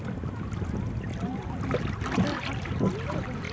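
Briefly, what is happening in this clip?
Small waves lapping and splashing over a steady low rumble, with a few sharp knocks.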